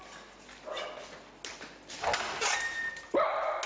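A dog whining and yipping a few short times, with one high whine held briefly near the end.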